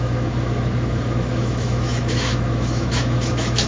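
Scissors cutting a small paper hang tag: a few quiet snips and paper rustles in the second half, over a steady low electrical hum.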